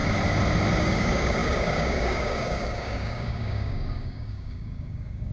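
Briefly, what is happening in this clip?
Motorcycle engine running at road speed with steady wind rush over the bike-mounted microphone.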